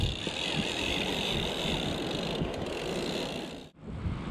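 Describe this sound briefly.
Overhead fishing reel being cranked, a steady whir from its gears over wind noise.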